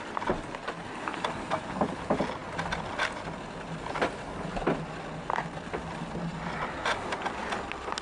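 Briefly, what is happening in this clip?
Scattered clicks and knocks from someone moving about a small boat cabin and handling the camera, over a steady low hum.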